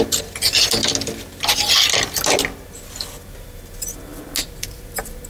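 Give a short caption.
Thin plywood model parts being pressed out of their laser-cut sheet: scattered sharp wooden clicks and small snaps as the tabs break.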